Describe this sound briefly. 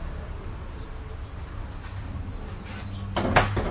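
Knocks and clatters from handling objects at a plastic drum.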